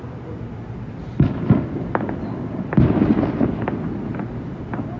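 Fireworks going off: a sharp bang about one and a half seconds in, a couple of smaller pops, then the loudest bang about three seconds in, trailing off in a rumble. A last faint pop comes near the end.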